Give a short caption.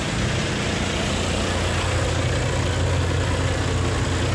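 Heavy diesel truck engine idling steadily.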